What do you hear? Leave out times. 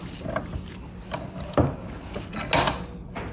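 Scattered metallic clicks and clanks of hand tools and parts being handled during power steering pump work.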